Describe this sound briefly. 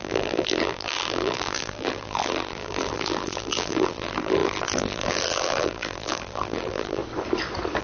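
Two people eating rice and pork curry by hand: irregular crisp crunches and chewing, from bites of papad and cucumber.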